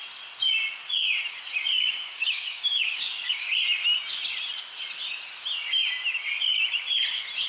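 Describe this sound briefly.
Songbirds chirping and singing, a dense run of short, high chirps overlapping one another throughout.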